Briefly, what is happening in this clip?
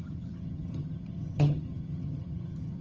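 Hand-sanitizer pump bottle being handled on a table.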